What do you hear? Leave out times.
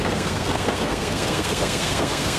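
Steady rush of wind through the open door of a skydiving jump plane in flight, over the drone of the aircraft's engine, with wind buffeting the microphone.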